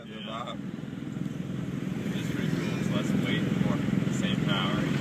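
Pickup truck engine running with a steady low rumble, heard from inside the cab, fading in at the start. Voices call out over it several times, ending in a shouted "Yeah!" near the end.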